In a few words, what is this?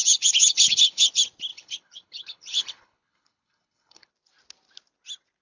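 songbird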